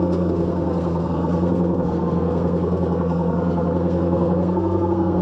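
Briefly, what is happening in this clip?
Vehicle engine running steadily and loud, working under load during a recovery pull.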